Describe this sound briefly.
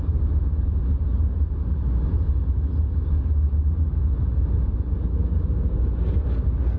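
CPH 'Tin Hare' diesel railmotor under way, heard at its side window: a steady, loud low rumble of engine and wheels on the rails.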